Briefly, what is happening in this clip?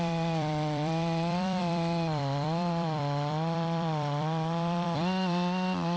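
Stihl two-stroke chainsaw cutting into a large tree trunk at full throttle, its pitch wavering as the chain loads up in the wood and recovers.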